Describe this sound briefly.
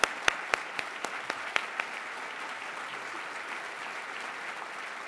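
Audience applauding in a hall.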